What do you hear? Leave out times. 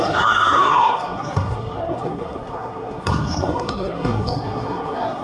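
Overlapping voices of many people talking at once in a large, echoing sports hall, with dull thuds scattered through.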